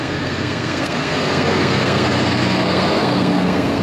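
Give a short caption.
EWS Class 66 diesel locomotive passing with a train of loaded coal wagons.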